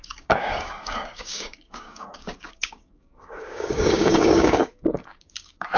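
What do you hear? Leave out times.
Close-miked noodle slurping and chewing.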